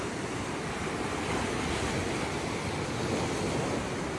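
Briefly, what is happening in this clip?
Sea surf breaking and washing over rocks in a steady rush, swelling louder a couple of times as bigger waves come in.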